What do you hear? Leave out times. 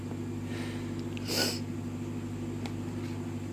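A steady low machine hum, with a few light taps and scratches of kittens moving on a cardboard box.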